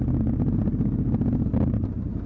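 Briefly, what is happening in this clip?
Triumph Scrambler 1200 XC's parallel-twin engine running as the bike rides at low speed.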